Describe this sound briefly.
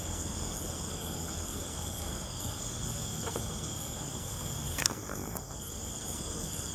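A chorus of night insects shrilling steadily at several high pitches at once, over a low steady hum. A few short sharp knocks stand out.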